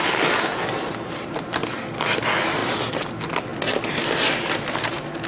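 Utility knife blade slicing through a heavy paper bag: several rasping, tearing strokes with scattered clicks.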